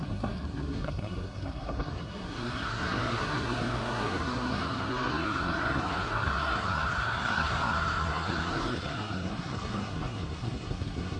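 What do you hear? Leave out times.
Yamaha R15 V3's 155 cc liquid-cooled four-stroke single-cylinder engine revving hard in the low gears.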